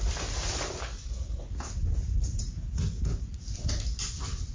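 Handling noise from a handheld phone: a low rumble with scattered small clicks, taps and rubbing close to the microphone as the phone is moved around.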